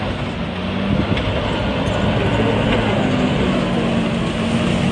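Wheel loader's diesel engine running steadily under load as it pushes a heap of avalanche snow, with a knock about a second in.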